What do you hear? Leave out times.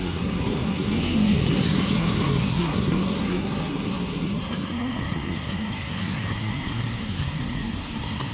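Scooters and small motorcycles passing along a wide road.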